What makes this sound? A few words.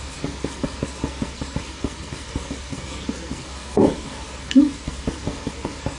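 pencil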